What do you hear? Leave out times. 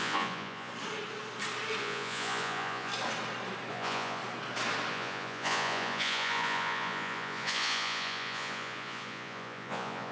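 Ice hockey play: skate blades scraping the ice and sticks and puck clacking, with several sharp knocks scattered through.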